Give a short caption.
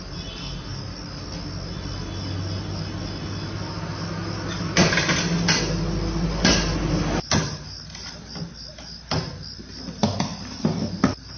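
A steady, high, finely pulsing insect trill runs throughout. Over it come scattered sharp clicks and knocks as glass panes and masking tape are handled and set down on a tiled table.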